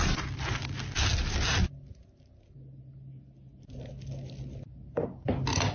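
A crumb-coated sushi roll sizzling in hot oil in a frying pan, with a few louder knocks as a fork turns it. The sizzle cuts off sharply about one and a half seconds in. After that there is faint handling of a wooden serving board and chopsticks, with two sharp clicks near the end.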